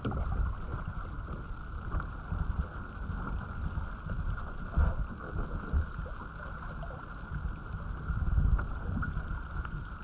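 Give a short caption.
A sailing dinghy under way: wind buffeting the microphone in uneven gusts over the wash of water along the hull, with scattered small taps and splashes.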